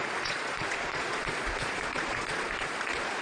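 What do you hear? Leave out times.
A large assembly of parliamentarians applauding at length.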